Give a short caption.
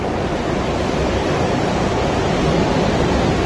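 Ocean surf breaking along the shore, a steady wash of noise with no separate crashes standing out.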